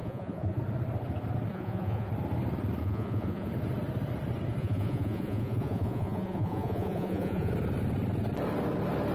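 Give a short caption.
Motorcycle on the move: engine running under steady wind noise.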